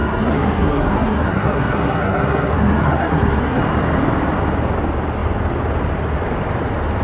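Mil Mi-28N attack helicopter's twin turboshaft engines and main rotor running steadily as it taxis on its wheels along the runway, shortly before lift-off.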